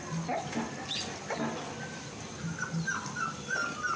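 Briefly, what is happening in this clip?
Puppies whimpering and yipping as they tussle: many short, high squeaks and little rising and falling whines, coming in quick runs at times, over a steady low hum.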